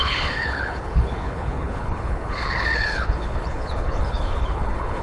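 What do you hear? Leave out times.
Outdoor ambience: birds calling.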